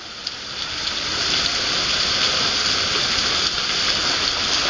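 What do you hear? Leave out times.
Heavy rain pouring onto grass, concrete and puddles.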